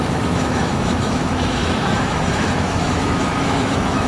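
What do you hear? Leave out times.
Radio-controlled model airplane's motor and propeller droning steadily overhead, mixed with a steady rumble of wind on the microphone.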